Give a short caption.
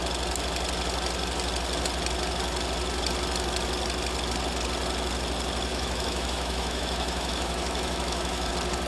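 A steady low hum with hiss, unchanging throughout.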